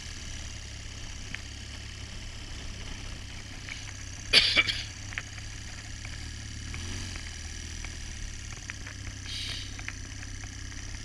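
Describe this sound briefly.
Engine of a handlebar-steered off-road vehicle running at low speed, a steady low drone. Scattered knocks and rattles come over it.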